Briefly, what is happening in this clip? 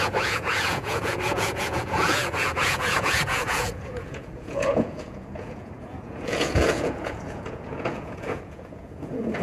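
Rapid back-and-forth scrubbing of a car's fabric headliner by hand with a soapy scrubber, in quick even strokes.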